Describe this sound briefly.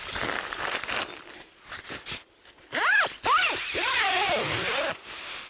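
Irregular rustling and crunching handling noise, like footsteps and fabric or gear being moved about, in uneven bursts.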